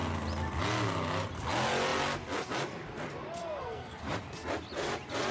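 Monster truck engine revving hard and repeatedly, its pitch swinging up and down, with arena crowd noise behind it.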